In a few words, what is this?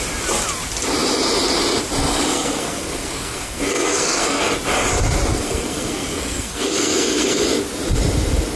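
breathing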